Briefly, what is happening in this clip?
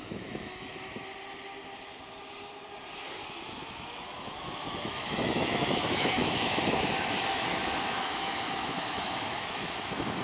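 Embraer E190-E2's Pratt & Whitney PW1900G geared turbofans spooling up to takeoff power.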